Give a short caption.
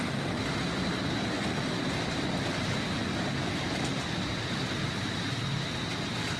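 Innovatech P3200 four-headed planetary floor grinder running steadily under load, its metal-bond diamonds grinding off a mortar bed left from ceramic tile, with a steady high whine over the grinding noise.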